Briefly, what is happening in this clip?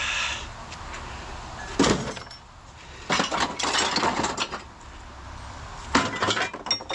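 Scrap metal being loaded into a pickup bed: a string of irregular clanks and crashes, some single sharp hits and some longer rattling clatters, over a low steady rumble.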